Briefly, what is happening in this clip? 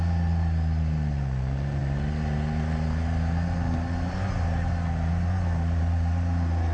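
Classic trials car's engine pulling hard up a steep, rutted dirt climb, its revs dipping and recovering several times.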